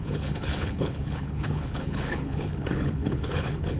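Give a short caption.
Close-miked crunching of a mouthful of soft shaved ice being bitten and chewed: a rapid, irregular run of crisp crunches over a low steady hum.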